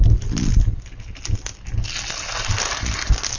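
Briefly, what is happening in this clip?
Kuzhi paniyaram batter sizzling in hot oil as it is ladled into the wells of a paniyaram pan.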